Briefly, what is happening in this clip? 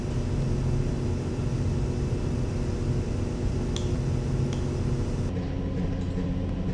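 Steady hum of industrial machinery with a few faint clicks.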